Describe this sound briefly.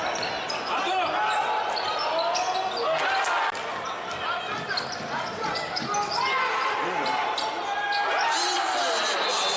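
Live game sound of basketball in a large indoor arena: the ball bouncing on the hardwood, with voices from players and spectators. Several game clips are cut together, so the sound changes abruptly a few times.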